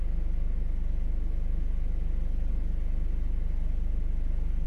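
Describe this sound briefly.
Dennis Dart single-deck bus under way.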